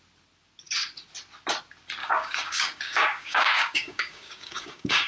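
Paper pages of a hardback picture book rustling as a page is turned and the book is shifted in the hands: a string of irregular scrapes and crackles, starting about half a second in.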